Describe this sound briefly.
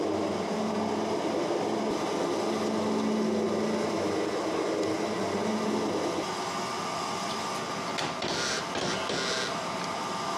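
Cincinnati metal shaper running.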